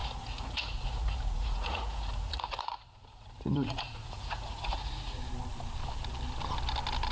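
Hand tools clicking and scraping against plastic vacuum-line connectors on an engine's intake manifold as stuck, dried-on tubes are pried and wiggled loose, over a steady low hum. The sound drops out briefly about two and a half seconds in.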